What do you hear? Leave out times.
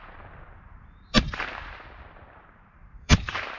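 Ruger 10/22 takedown rifle firing CCI Mini-Mag .22 LR rounds one at a time.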